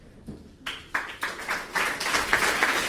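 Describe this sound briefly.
Audience applauding.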